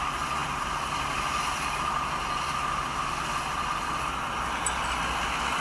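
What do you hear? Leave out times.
Class 52 'Western' diesel-hydraulic locomotive with twin Maybach diesel engines running in slowly, its engine noise growing steadily louder as it approaches. A few sharp clicks sound over the running engine.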